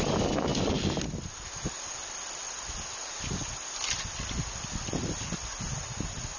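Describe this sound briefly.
Steady high-pitched insect drone throughout.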